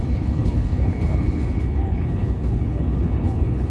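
Steady low rumble of an Airbus A321 in flight heard from inside the cabin: engine and airflow noise during the descent.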